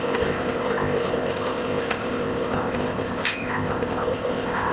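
Lamb broth with crumbled flatbread bubbling and sizzling in a wok over a gas flame, over a steady hum. A couple of faint ticks sound, the clearest about three and a half seconds in.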